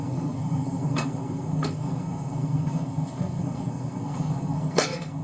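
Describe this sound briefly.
A steady low rumbling hum throughout.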